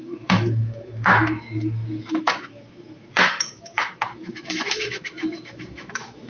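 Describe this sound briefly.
Knife cutting potatoes into cubes on a cutting board: irregular sharp taps of the blade striking the board, several strong ones, with faint scraping between.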